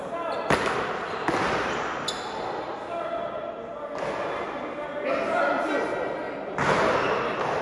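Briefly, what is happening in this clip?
Paddleball balls smacking off paddles, the wall and the floor at irregular intervals, each hit echoing in a large walled indoor court, over indistinct talking.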